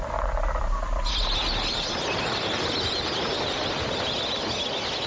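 Dense, steady chattering of a chorus of wild birds, starting suddenly about a second in over a low hum.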